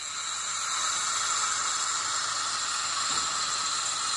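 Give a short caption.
Electric welding arc burning steadily as a dense hiss while a weld is laid along a seam.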